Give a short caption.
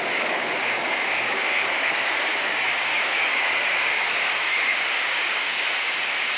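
Homemade turbojet engine spooling up.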